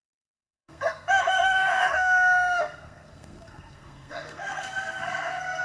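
A rooster crowing twice: a loud crow starting about half a second in, then a second, quieter crow a few seconds later.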